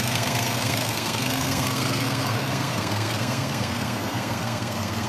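A small engine running steadily, a continuous even drone with no change in speed.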